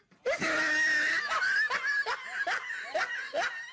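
A person's long, high-pitched scream that breaks into rapid laughter, short bursts about three a second.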